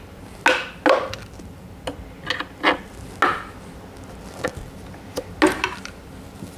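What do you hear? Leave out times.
Irregular sharp metal clinks and knocks, about a dozen, from hand tools and bolts being handled while the rear main seal plate is unbolted from a Honda J30A4 V6 engine block.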